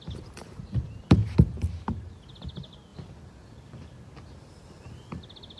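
A bird repeating a short call three times, a rising note then a quick high trill, with soft knocks and scuffs of someone moving on concrete, loudest about one and a half seconds in.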